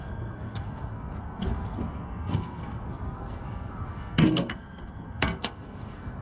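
Knocks and clanks of boots and gloved hands on a truck's perforated metal catwalk and a flatbed trailer's steel edge rail as someone climbs onto the trailer, the loudest a heavy thump about four and a half seconds in. Under them runs a steady low rumble, typical of the truck idling.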